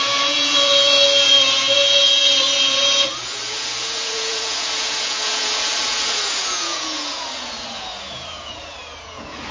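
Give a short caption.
Plunge router with a 1/4-inch straight bit spinning up and cutting a curved line through plywood.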